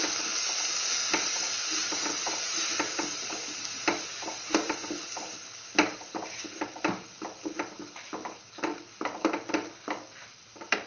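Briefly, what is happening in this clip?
A cooking utensil stirring a thick onion-and-spice paste in a hot pan.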